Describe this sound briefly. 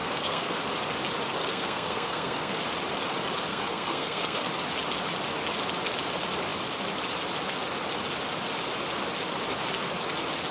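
Heavy rain falling steadily.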